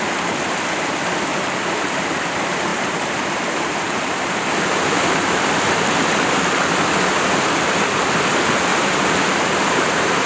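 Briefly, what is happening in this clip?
Several sharp snaps of thin branches being broken by hand.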